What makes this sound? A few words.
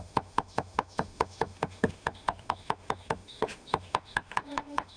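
knife chopping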